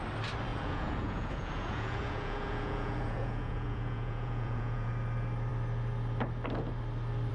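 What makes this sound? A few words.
truck engine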